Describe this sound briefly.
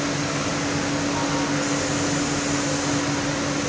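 Weinig Conturex CNC woodworking machining centre running: a steady drone from its spindles and dust extraction.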